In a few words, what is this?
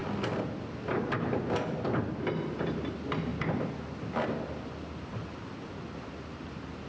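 cargo strap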